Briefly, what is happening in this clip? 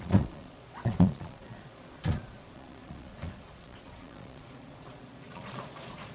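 Hands squeezing grated coconut in water in a stainless steel bowl to press out coconut milk.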